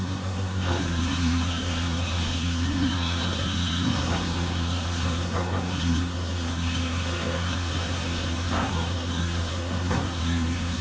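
Sunward SWE210ELR long-reach excavator's diesel engine running steadily while the machine digs and lifts its boom in mud. Short knocks come about five times, a second or more apart.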